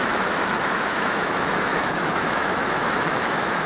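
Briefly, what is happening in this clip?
Steady rush of wind over the microphone of a keychain camera mounted on the wing of a Phoenix 1600 electric RC glider in flight.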